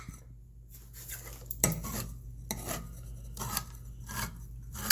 Sound effects > Objects / House appliances
OBJHsehld-Samsung Galaxy Smartphone, CU Can Opener, Manuel, Opening Can Nicholas Judy TDC
Opening a can with a manual can opener.
can, can-opener, foley, manual, open, Phone-recording